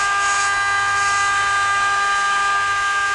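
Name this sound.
metal lathe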